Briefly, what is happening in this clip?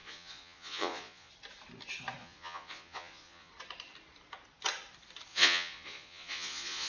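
Cardboard boxes and packing pieces being handled: scattered knocks and bumps.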